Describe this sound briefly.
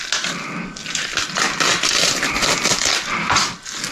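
Wet tearing, crackling and squishing as a yellow perch is pulled apart by hand, its skin and meat peeled back off the spine, with irregular clicks and rustles.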